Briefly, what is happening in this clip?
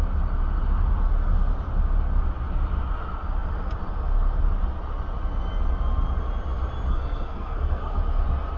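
Steady low rumble of a car driving alongside a moving freight train: the car's road noise and wind.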